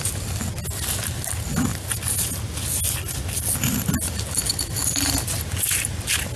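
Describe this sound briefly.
Gloved hands scraping and raking through loose, gravelly dump soil to free buried glass bottles: irregular scratching, crunching rustles, with a steady low rumble underneath.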